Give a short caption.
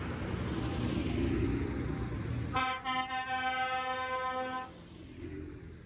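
Farm tractors driving past one after another, engines running and tyres hissing on the wet road.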